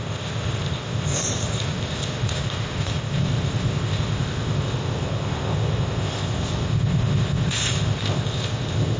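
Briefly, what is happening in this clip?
Hands assembling a plastic handheld microphone: small clicks and taps as parts are fitted.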